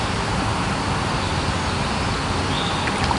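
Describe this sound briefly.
Woodland streamside ambience: a steady low rush with a few short, high bird chirps scattered through it.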